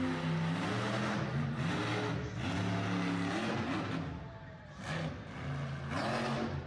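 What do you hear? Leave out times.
Monster truck engine revving up and down over and over as the truck is driven hard, with three louder blasts of throttle.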